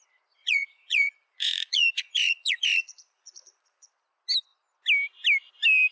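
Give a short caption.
Common myna singing: a varied string of whistles, sharp falling notes and harsh chatters, with quick rapid-fire series of repeated notes, broken by short pauses.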